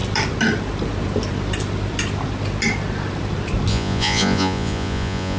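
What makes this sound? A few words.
cutlery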